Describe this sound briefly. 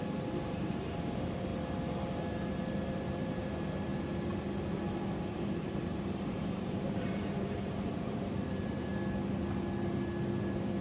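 Steady drone of running forging-shop machinery, a dense noise with several constant humming tones and no hammer blows.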